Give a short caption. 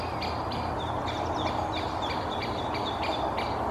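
Great spotted woodpecker calling incessantly.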